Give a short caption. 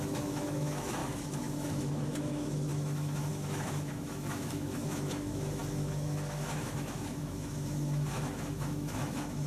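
Isol Multispeed insulation blowing machine running steadily, its 2.2 kW blower and carding hopper working as loose-fill insulation is fed in and blown out through the hose: a constant hum over a rush of air, with irregular small clicks.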